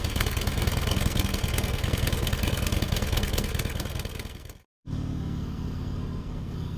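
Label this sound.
motorcycle engine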